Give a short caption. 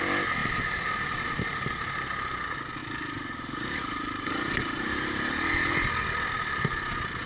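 Husqvarna FE 250 enduro bike's single-cylinder four-stroke engine revving up and falling back again and again while riding a dirt track, with several sharp knocks along the way.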